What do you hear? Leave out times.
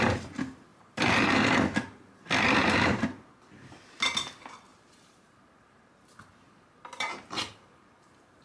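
Panasonic electric food processor run in short pulses, its motor and blade chopping raw chicken chunks into mince along with potato starch.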